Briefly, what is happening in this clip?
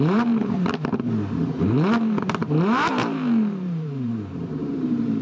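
Lamborghini Huracán LP610-4's 5.2-litre V10 revved repeatedly while parked in Sport mode.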